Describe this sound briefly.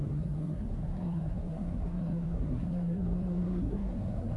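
Renault Twingo's 1.2-litre four-cylinder engine heard from inside the cabin, driven hard on track.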